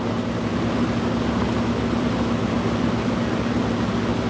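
Steady mechanical hum with a low droning tone, with one short click just after the start.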